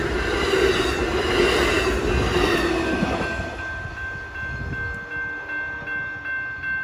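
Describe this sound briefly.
Amtrak passenger train sounding its multi-chime locomotive horn for a grade crossing.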